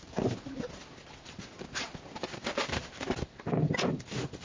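Unpacking noises: scattered knocks, scrapes and rustles as cardboard and styrofoam packing are handled and parts are set down on a wooden table.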